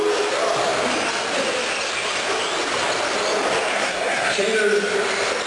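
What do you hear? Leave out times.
Electric 1/10-scale RC stadium trucks racing on an indoor dirt track, a steady noisy mix of motor whine and tyres on dirt, carrying through the hall.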